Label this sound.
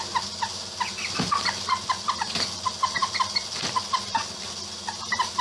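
chicken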